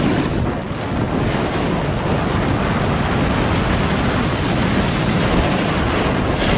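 Snowmobile running at speed, its engine buried in a steady rush of wind over the microphone.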